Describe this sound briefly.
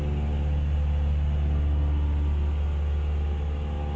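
Cessna 172's piston engine and propeller at full takeoff power, a loud steady drone heard from inside the cabin through the takeoff roll and climb-out.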